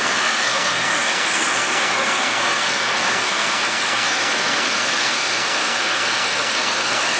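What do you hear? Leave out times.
Oxy-acetylene cutting torch hissing steadily as its cutting jet burns through the race of a seized ball bearing on an electric motor shaft.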